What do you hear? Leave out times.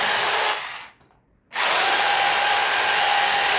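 Rotary hammer drill in drill-only (non-hammer) mode, boring a 10 mm wood bit into 19 mm plywood. It makes a steady motor whine in two runs.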